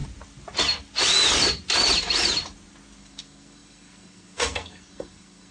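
Power drill/driver running in short bursts with a whine that rises and falls, backing the screws out of a wood stove's stovepipe to disconnect it. A single sharp knock follows a few seconds later.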